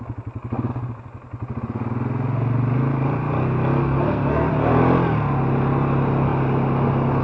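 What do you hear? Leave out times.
Four-wheeler (ATV) engine running steadily under way.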